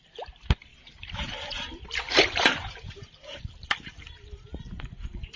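Water sloshing and splashing around a large metal pot being pushed through waist-deep water, with a sharp knock about two thirds of a second in.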